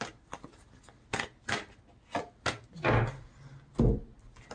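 Tarot cards being shuffled by hand: a quick run of short card snaps and swishes, then two louder thumps about three and four seconds in as cards are put down on the table.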